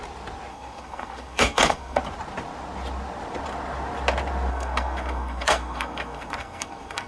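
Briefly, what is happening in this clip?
Scattered sharp clicks and taps of a small Phillips screwdriver and small screws being worked out of a laptop's plastic bottom panel, with handling knocks against the case.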